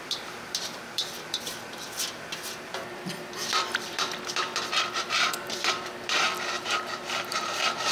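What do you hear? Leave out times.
Kitchen clatter of utensils and pans.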